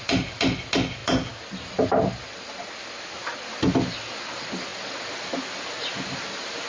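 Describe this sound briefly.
A small hammer tapping on a wooden box frame.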